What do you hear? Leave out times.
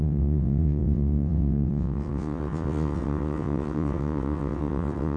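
Airbus A320-232 cabin noise in flight: a steady low rumble of engines and airflow.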